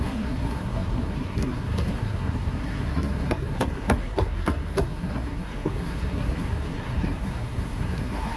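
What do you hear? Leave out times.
A heavy cleaver chopping roast meat on a wooden chopping block in several bursts of quick, sharp chops, over a steady low rumble of background noise.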